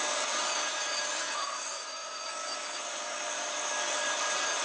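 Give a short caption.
Bandsaw blade cutting small laminated blocks of walnut and light hardwood: a steady sawing hiss that eases briefly a few times between cuts.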